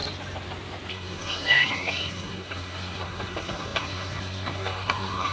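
Domestic fowl calling from a pen: scattered short calls, a louder high call about a second in and a rising call near the end, over a steady low hum.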